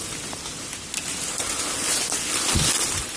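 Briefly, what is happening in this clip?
Footsteps and rustling on dry fallen leaves of a forest floor, fairly quiet.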